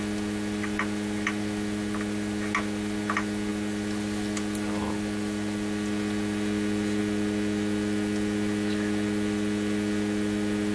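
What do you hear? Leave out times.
Steady mains hum from a powered-up tube shortwave receiver and its bench test gear, several low pitches held together.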